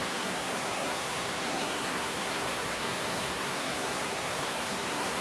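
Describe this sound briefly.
Small river waterfall pouring over rocks in a steady, even rush of water.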